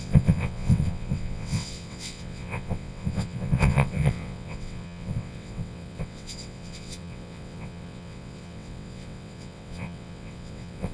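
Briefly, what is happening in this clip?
Via ferrata carabiners and lanyard clinking and jangling against the steel safety cable as a climber moves along it, with scattered sharp clicks and dull knocks.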